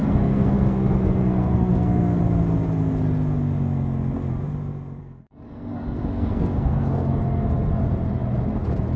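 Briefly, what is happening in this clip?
Engine of an Aprilia Tuono 660 motorcycle, a parallel twin, running under way with wind noise.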